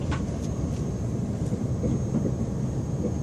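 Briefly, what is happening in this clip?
Passenger train running at speed, heard from inside the carriage.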